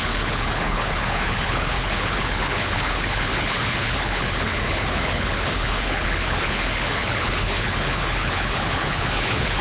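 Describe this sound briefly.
Steady, loud noise of a large arena crowd over a deep low rumble.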